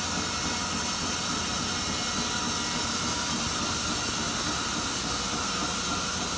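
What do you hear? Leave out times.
Aida-Bruderer BSTA 50 high-speed stamping press running: a loud, steady mechanical din with a high hiss, its strokes too fast to hear as separate blows.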